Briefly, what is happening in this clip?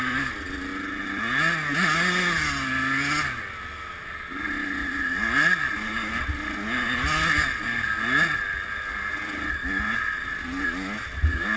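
Kawasaki KX100 two-stroke dirt bike engine, heard from the rider's helmet, revving up and down over and over as the throttle opens and closes.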